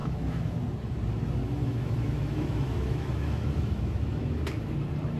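A steady low rumble, with a single short sharp click about three-quarters of the way through.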